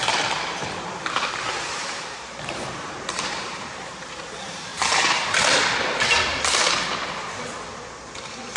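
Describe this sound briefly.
Hockey skate blades scraping on rink ice in short strokes.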